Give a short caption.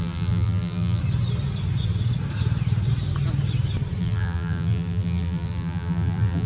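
Steady low hum with faint bird chirps scattered over it.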